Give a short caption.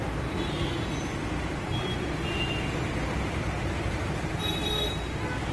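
Busy road traffic of autorickshaws, buses and motorbikes: a steady rumble and hiss of engines and tyres, with a few faint short high tones through it.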